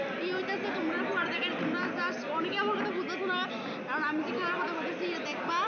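Close-up woman's voice over the chatter of a crowd talking in a large hall.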